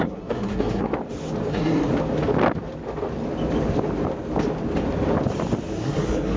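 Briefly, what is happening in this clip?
Sóller electric tram running along its track: steady rumble with wheels clattering and knocking over the rails.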